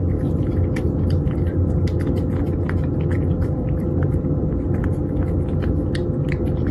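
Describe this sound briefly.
A cat chewing and crunching dry kibble, with many small irregular crunches throughout, over a steady low hum.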